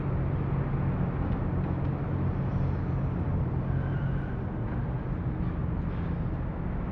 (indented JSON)
{
  "title": "Tsentralnyy rayon, Woronesch, Oblast Woronesch, Russland - Ul. Shishkowa in the morning",
  "date": "2014-06-10 10:42:00",
  "description": "recorded from a panel flat, 2nd floor, massive construcion going on opposite of streen. Olympus Recorder",
  "latitude": "51.71",
  "longitude": "39.19",
  "altitude": "147",
  "timezone": "Europe/Moscow"
}